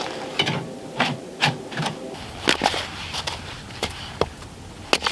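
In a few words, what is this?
air pump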